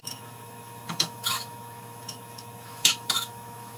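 A few light clicks and taps as chopped onion pieces are dropped into a frying pan and brushed off the hands, over a faint steady hum.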